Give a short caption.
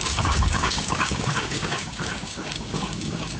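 Dogs on leads walking on asphalt.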